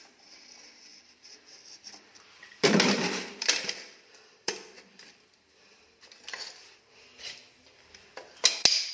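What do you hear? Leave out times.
Manual caulking gun clicking and knocking on and off while silicone sealant is run along a glass shower panel's edge.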